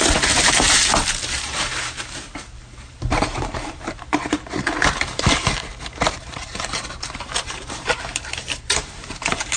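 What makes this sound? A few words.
plastic wrapper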